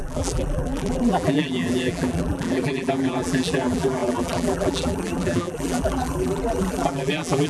vendor explaining how times and people are changing around the marketplace